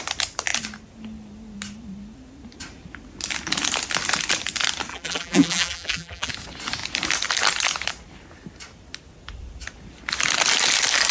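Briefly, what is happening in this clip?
Protective plastic wrap crinkling and tearing as it is pulled off a handbag's chain strap, and tissue paper rustling as it is handled inside the bag. It comes in several bursts of crackling with short quiet gaps between.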